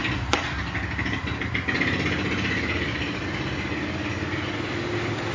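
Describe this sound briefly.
A motor engine running steadily in the background, its pitch drifting slightly.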